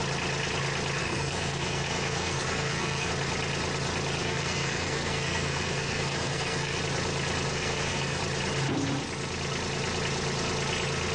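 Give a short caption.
Kubota compact tractor's diesel engine running steadily.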